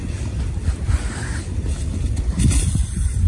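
Soft crunching of wet snow being packed by hand into a snowman mound, a little busier near the end, over a low rumble on the microphone.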